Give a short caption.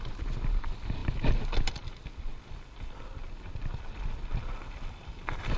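Giant Stance full-suspension mountain bike rolling down a rocky dirt trail.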